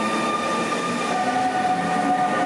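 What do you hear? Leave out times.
EU160 (Newag Griffin) electric locomotive hauling a passenger train past the platform. Its drive gives whining tones that shift and glide upward, over the rumble of wheels on rail.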